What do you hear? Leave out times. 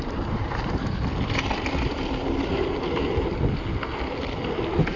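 A bicycle rolling fast over rough ground, with tyre rumble, rattling knocks from the bike and wind noise on the microphone, interrupted by a few brief lulls.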